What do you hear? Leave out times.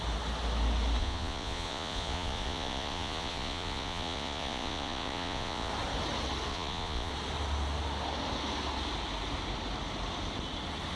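Steady roar of street traffic and a tracked demolition excavator working.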